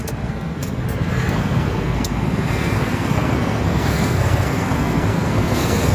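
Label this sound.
traffic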